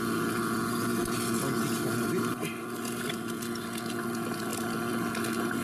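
Pot of broth heating on a gas stove, coming up to the boil: a steady burner hiss with the water starting to bubble, and a few light clicks about halfway through.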